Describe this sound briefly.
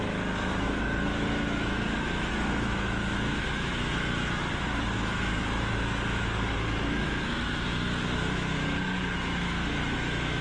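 An engine running steadily and loudly, its drone unbroken, with no change in speed.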